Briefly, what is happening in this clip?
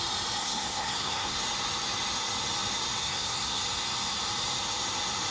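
Brazing torch flame hissing steadily while a copper refrigeration line joint is heated and brazing rod is fed in.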